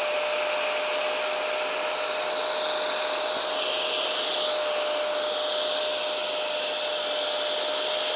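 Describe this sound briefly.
Hoover PowerDash GO Pet+ portable carpet spot cleaner running, its motor holding a steady tone under the hiss of suction as the hand wand sprays solution and draws it back up out of the carpet.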